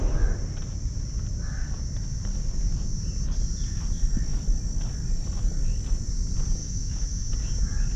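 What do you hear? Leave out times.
Steady high-pitched drone of insects such as crickets, over the walker's regular footsteps on the jogging track.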